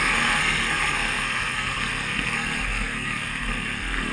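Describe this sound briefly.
Dirt bike engine running on a trail ride, revving up again and again with its pitch climbing in short runs as it accelerates, over a steady rush of noise.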